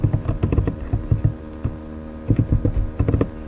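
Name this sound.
keyboard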